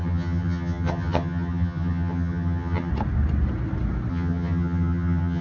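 A few light clicks and taps of a clear plastic clamshell lid and black plastic tray being handled and pressed together, about six in all, over a steady low background rumble.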